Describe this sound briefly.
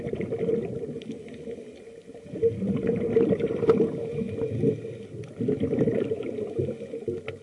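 Scuba diver's regulator breathing heard underwater.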